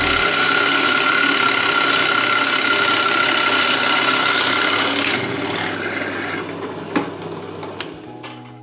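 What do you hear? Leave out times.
Benchtop drill press boring a 35 mm Forstner bit through an oak board: a steady motor whine under the rasping of the bit cutting wood.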